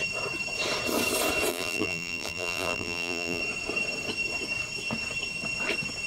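Close-up chewing and crunching of food, with a louder stretch of crunching about a second in and a couple of sharp clicks later, over a steady high-pitched whine.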